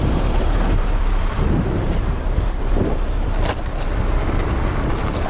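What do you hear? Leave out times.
Steady wind and road rumble on a camera riding along a town street on an e-bike, with car traffic around.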